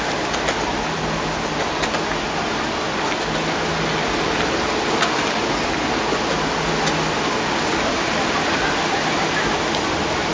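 Steady hiss and wash of ocean surf breaking along the beach, heard from high above the shore.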